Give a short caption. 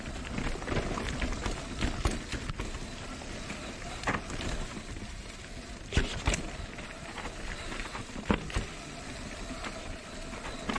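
Mountain bike rolling down a rocky trail: tyres crunching and rattling over stones, with scattered sharp knocks from the bike, and a heavy low rumble of air and ground noise.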